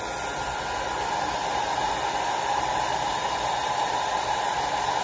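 Handheld hair dryer blowing steadily, a rushing hiss that grows a little louder about a second in.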